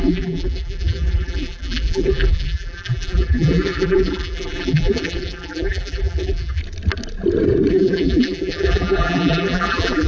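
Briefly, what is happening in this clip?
Water heard underwater through a GoPro's waterproof housing as a snorkeler dives: muffled sloshing and rumbling that rises and falls.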